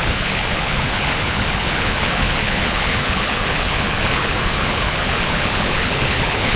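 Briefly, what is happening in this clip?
A dam's open sluice valve discharging a thick jet of water under pressure into the river below: a steady, hissing rush of water that does not change.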